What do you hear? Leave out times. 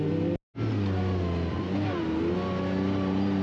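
Off-road buggy engine running under changing throttle, its pitch rising and falling as it speeds up and eases off.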